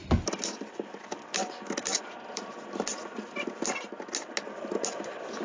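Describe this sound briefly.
Chef's knife chopping peeled raw potatoes on a plastic cutting board.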